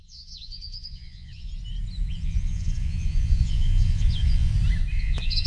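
Several birds chirping and calling over a deep, steady rumble, which is the loudest sound. The whole swells up over the first few seconds.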